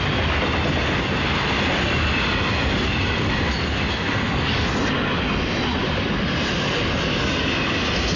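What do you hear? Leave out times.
Florida East Coast Railway intermodal freight cars, stacked containers and trailers on flatcars, rolling past at speed. Their steel wheels make a steady, loud noise on the rails that runs without a break.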